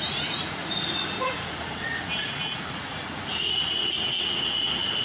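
Mixed road traffic crossing a level crossing: auto-rickshaws, motorcycles and cycle rickshaws running over the tracks. A high-pitched vehicle horn starts about three and a half seconds in and is held through the end.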